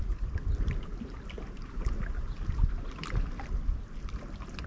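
Wind buffeting the microphone on a boat, a fluttering low rumble strongest near the start, with faint scattered small ticks.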